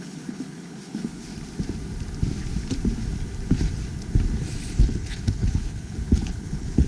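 Footsteps on a wooden boardwalk: irregular hollow knocks of boots on the planks. They start about a second in and grow louder.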